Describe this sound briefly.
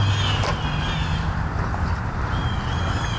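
Birds chirping faintly in short repeated notes in the background.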